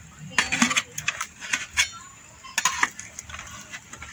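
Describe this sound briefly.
Aluminium foil cake trays clinking and crinkling as they are handled: a string of sharp, irregular clicks and scrapes.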